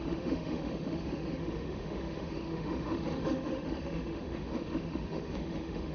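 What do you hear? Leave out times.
Covered hopper cars of a freight train rolling past: a continuous rumble and clatter of steel wheels on the rails, swelling and easing a little as the cars go by.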